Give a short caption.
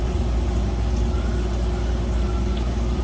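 Potatoes frying in a pan on the stove, a steady sizzle over a low hum, with a few light clicks of a spoon against a pie dish.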